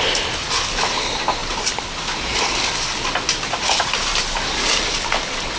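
Footsteps crackling over dry leaf litter and twigs, with scattered soft clicks and rustles over a faint steady hiss.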